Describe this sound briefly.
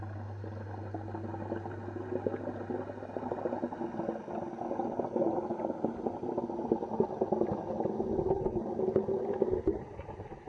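Muffled water noise heard underwater.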